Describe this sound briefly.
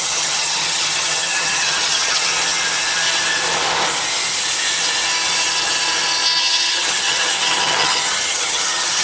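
A steady machine whine.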